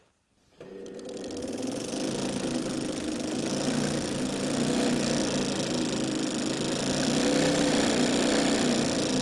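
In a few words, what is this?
sewing machine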